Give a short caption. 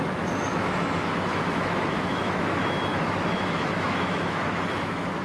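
Heavy diesel road-construction machinery, asphalt pavers and trucks, running steadily.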